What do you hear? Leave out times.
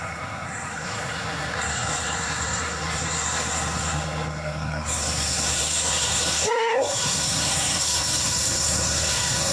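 WDP4D diesel locomotive running with a steady low engine hum as it approaches.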